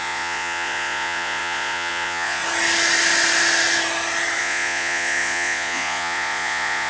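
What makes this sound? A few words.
blower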